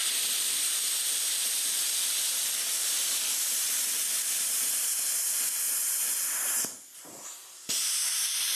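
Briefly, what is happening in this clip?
ArcCaptain Cut 55 ProLux plasma cutter at 45 amps cutting rust-scaled quarter-inch steel plate.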